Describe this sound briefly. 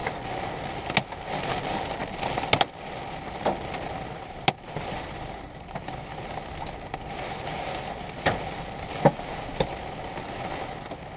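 Storm rain on an RV.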